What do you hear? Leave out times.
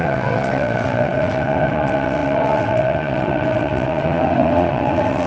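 JR East E233-series electric train heard from inside a motor car while running: the rumble of wheels on rail, with the whine of the VVVF inverter and traction motors as several slowly shifting tones.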